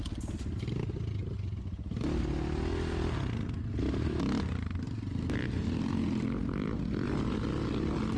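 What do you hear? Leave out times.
250 cc enduro motorcycle engine running close-up under the rider.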